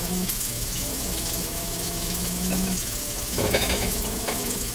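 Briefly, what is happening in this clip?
Cubed chicken breast sizzling steadily in oil in a non-stick wok.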